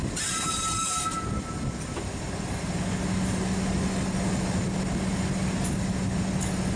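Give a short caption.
Diesel locomotive running along the line, heard from its cab side window: a steady engine drone over wheel and rail noise with scattered clicks.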